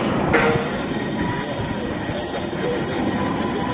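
Airbus A320 jet engines running as the airliner passes low overhead on approach: a loud, steady rumble with a faint whine.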